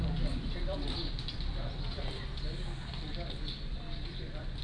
岐頭遊客中心, Baisha Township - Small pier
Small village, Traffic Sound, Small pier, Visitor Center
Penghu County, Baisha Township, October 2014